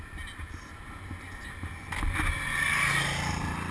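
Wind rushing over an action camera's microphone with road rumble from a moving road bicycle, swelling louder about two seconds in and easing off toward the end.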